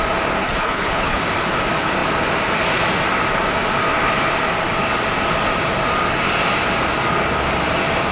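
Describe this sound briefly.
Rolls-Royce Trent XWB jet engines of an Airbus A350-941 running.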